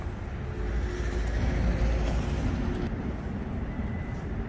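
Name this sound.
plastic bag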